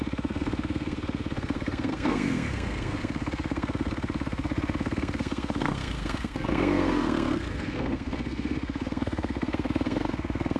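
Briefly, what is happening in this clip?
A 2020 Kawasaki KX250's four-stroke single-cylinder engine running at low revs with a few short throttle blips.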